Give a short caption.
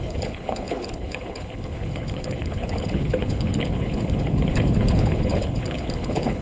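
Mountain bike rolling over a dry dirt singletrack, picked up by a camera mounted on the bike: a continuous low rumble and rattle from the tyres and bike jolting over the trail, rising and falling with the terrain.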